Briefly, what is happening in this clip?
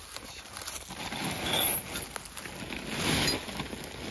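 Heavy steel chain clinking and rattling in several short bursts.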